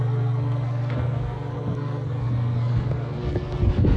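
Air-conditioner condensing unit running close by: a steady low compressor hum with fan noise.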